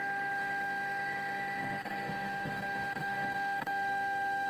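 Hoist on a fall-protection drop-test frame raising a 220 lb test weight, a steady whine.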